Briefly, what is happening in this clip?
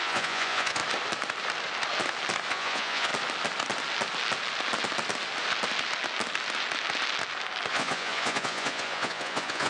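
Aerial fireworks going off in a rapid, continuous barrage.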